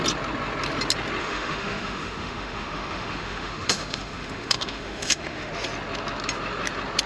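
Steady hum of the tow truck's idling engine, with a few sharp metallic clinks as the wheel-lift straps and hooks are handled and clipped on.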